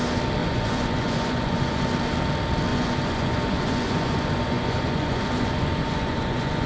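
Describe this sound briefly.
Onboard sound of an electric RC foam plane in flight. Wind rushes over the nose-mounted camera, over the steady hum of the brushless pusher motor and propeller.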